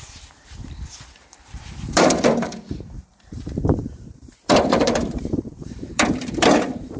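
Soil and clods being scooped and scraped out of a hole in the ground by gloved hand. There are about five loud scraping knocks among quieter rustling.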